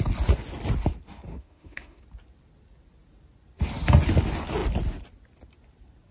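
Rustling handling noise in two bursts of about a second and a half each, one at the start and one about three and a half seconds in.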